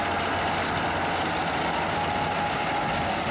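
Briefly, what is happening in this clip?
Braud 2065 combine harvester running steadily while harvesting barley, its engine and threshing machinery giving a continuous low hum.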